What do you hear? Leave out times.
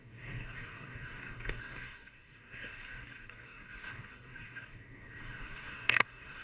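Skis sliding and turning through snow, the swishing swelling and fading with each turn.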